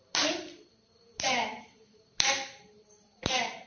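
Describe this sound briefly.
Hand claps and palm taps keeping Adi tala, the eight-beat Carnatic rhythm cycle.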